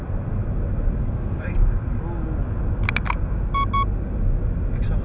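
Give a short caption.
Steady low road and engine rumble inside a moving car's cabin.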